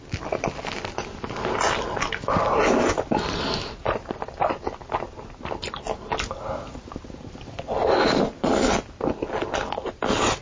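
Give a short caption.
Close-miked eating: slurps of black bean noodles (jajangmyeon) and crunchy bites and chewing of sauced fried chicken, in irregular loud bursts with quieter chewing between.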